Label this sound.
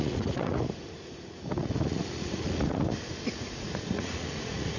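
wind noise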